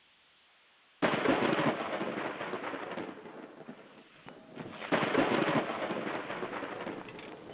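Two thunderclaps: a sudden loud crack about a second in that rumbles and fades over a few seconds, then another about five seconds in.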